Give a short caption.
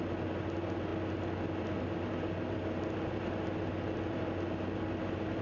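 John Deere tractor engine running steadily under working load while drilling a ploughed field, a constant droning hum with no change in pitch.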